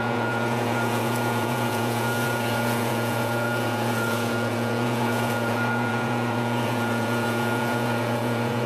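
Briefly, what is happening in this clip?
Leaf blower running steadily at one unchanging pitch, its engine tone over the rush of air, with no throttle changes.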